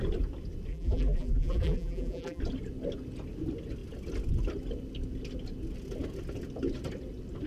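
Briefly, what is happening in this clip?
Water slapping and lapping against the hull of a small boat drifting on a choppy sea, with a steady low rumble of wind on the microphone.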